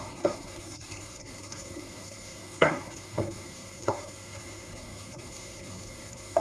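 A wooden spoon knocking and scraping against a frying pan as gnocchi are pushed out onto a plate: about six short, spaced-out knocks, the loudest near the start and about two and a half seconds in.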